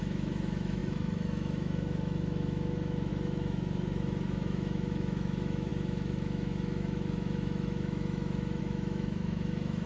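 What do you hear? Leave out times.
AGT H15 mini excavator's engine running steadily while the arm and bucket are worked hydraulically, with a steady whine over the engine note.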